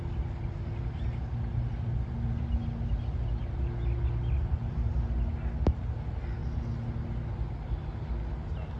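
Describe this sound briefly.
Outdoor ambience on a golf putting green.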